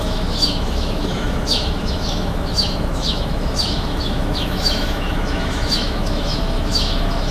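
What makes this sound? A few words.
chirping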